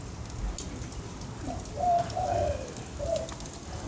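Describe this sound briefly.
Wet squelching clicks of hands working marinated chicken wings in a steel bowl.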